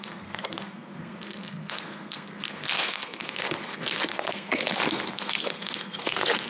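Foil wrapper of a Pokémon trading-card booster pack crinkling and tearing as it is opened, in irregular crackly bursts that are sparse at first and become dense and louder from about one and a half seconds in.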